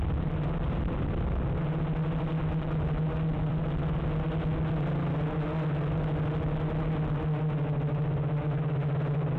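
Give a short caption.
Blade 350 QX quadcopter's four electric motors and propellers buzzing steadily in flight, loud and close through the camera mounted on the craft, with several pitches drifting slowly up and down as the motor speeds change.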